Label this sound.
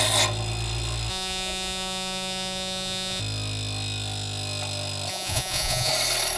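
bench grinder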